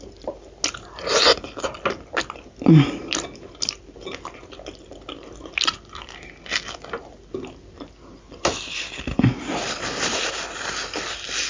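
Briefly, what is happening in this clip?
Close-miked eating: a person biting and chewing bread and roast chicken leg, with irregular wet smacks and small crunches.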